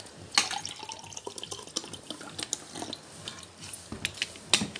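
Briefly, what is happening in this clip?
Water poured from a plastic soft-drink bottle into a drinking glass, with a faint rising tone as the glass fills.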